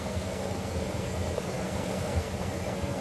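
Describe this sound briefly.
Twin outboard motors on a speedboat running steadily at speed, a constant engine drone mixed with the rush of water and wind.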